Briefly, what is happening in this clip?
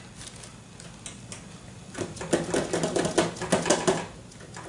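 Handling noise from a Levante bass saxophone.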